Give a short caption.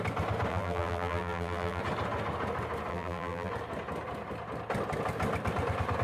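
Single-cylinder diesel engine of a Sifang two-wheel power tiller running with an even, rapid beat.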